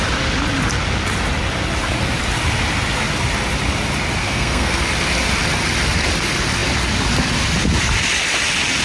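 Steady city street ambience in a snowstorm: traffic noise with wind, and a brief thump near the end.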